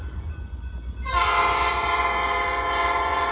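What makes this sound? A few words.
locomotive horn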